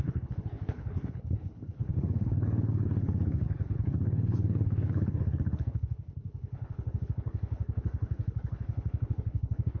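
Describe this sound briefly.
Royal Enfield Bullet 500's single-cylinder engine running and revving up and down repeatedly as the motorcycle rides over a muddy, rocky track.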